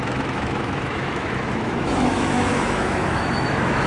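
Steady road traffic noise from a slow-moving queue of cars and minibus taxis: engines running under a haze of tyre and road noise, a little louder in the second half.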